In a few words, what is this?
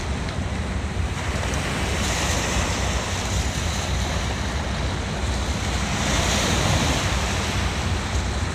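waves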